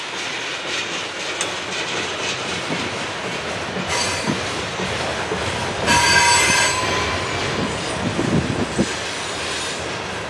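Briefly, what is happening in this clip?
Covered hopper cars and a tank car of a freight train rolling past at track side: a steady rumble of steel wheels on rail with clicking over the rail joints.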